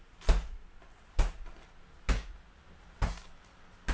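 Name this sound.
punching bag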